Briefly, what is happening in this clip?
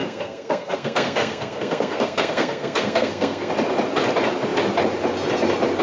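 Seibu 10000 series 'New Red Arrow' limited express electric train passing close without stopping, its wheels clattering rapidly over the rail joints.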